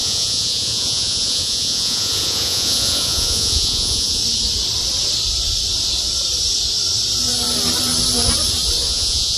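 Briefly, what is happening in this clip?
Blade mCP X BL2 micro RC helicopter in flight, its brushless motor and rotor giving a high, insect-like buzzing whine that shifts in pitch as it manoeuvres, over a steady high chirring background.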